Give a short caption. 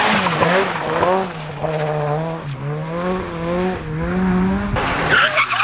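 Ford Sierra RS Cosworth rally car's turbocharged four-cylinder engine revving hard, its pitch rising and falling through repeated gear changes as it drives past at racing speed.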